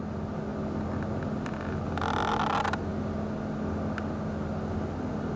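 A steady low mechanical hum that swells in, with a brief harsher noise about two seconds in.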